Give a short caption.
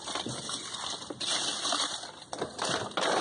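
Cardboard boxes being ripped apart and crumpled by hand, in irregular tearing and crackling bursts with a few brief pauses.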